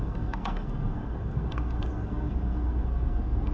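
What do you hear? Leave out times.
Scattered light plastic clicks and taps from a handheld battery mini vacuum being turned over and handled, about seven in all.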